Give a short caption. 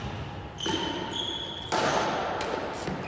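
Badminton rally.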